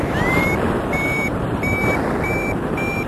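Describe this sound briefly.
Paragliding variometer beeping in short repeated beeps whose pitch steps up and down, the sign of the glider climbing in lift, over steady wind rush on the microphone.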